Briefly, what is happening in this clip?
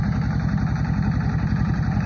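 A vehicle engine running steadily, a low hum with an even pulse that holds without break.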